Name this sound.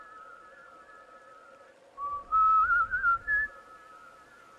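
whistling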